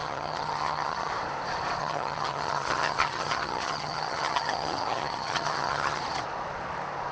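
Benchtop belt-and-disc sander running, its motor humming steadily while the wooden staves of a small barrel are pressed against the sanding belt. The belt gives a gritty rasp with sharp ticks as stave edges catch, easing briefly about six and a half seconds in as the piece is repositioned.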